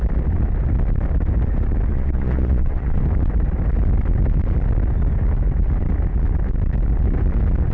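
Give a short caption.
Strong wind buffeting an outdoor microphone at sea: a loud, unbroken rumbling noise with no separate events.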